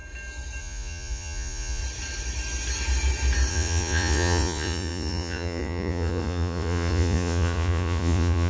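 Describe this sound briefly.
A train horn chord fades out.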